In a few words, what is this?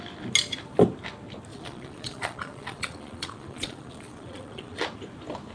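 eating noodles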